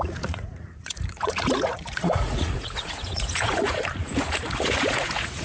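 Irregular water splashing as a hooked trout thrashes at the surface beside a landing net.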